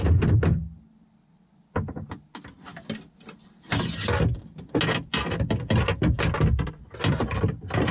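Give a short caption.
A steel slim jim lockout tool scraping and clunking inside the door of a 2010 Chevy Silverado as it is worked down past the window glass to catch the lock rod. It comes as long runs of rapid knocks and rattles, broken by a few short pauses.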